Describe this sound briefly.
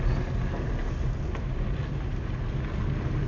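Steady low rumble of a car moving slowly, with wind on the microphone.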